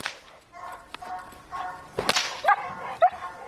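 Training whip cracking twice during bite-work agitation, the second crack the louder, about two seconds in. Between the cracks a Dutch Shepherd on the leash barks and whines.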